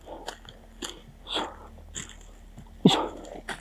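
Footsteps crunching through dry leaf litter on a steep forest path, roughly two steps a second, uneven in strength.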